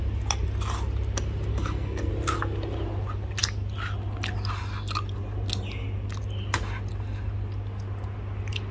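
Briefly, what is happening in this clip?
Close-up chewing and crunching: someone eating, with irregular crisp crackles and clicks. A steady low hum lies underneath.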